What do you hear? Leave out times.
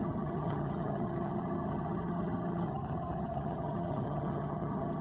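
Honda Gold Wing DCT's flat-six engine running under way, its pitch rising and falling several times as the speed changes, over steady wind and road noise.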